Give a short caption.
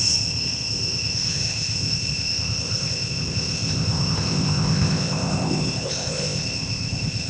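Steady high-pitched insect drone, typical of cicadas, over a low rumble.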